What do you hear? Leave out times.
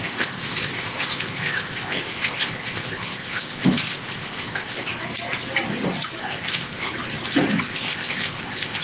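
Pork belly and garlic sizzling on a tabletop grill plate: a steady hiss full of fine crackling and popping fat, with a few sharper clicks and knocks.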